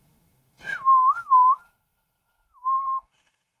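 A person whistling idly to himself: a short wavering phrase that dips twice in pitch about a second in, then one brief held note near the end.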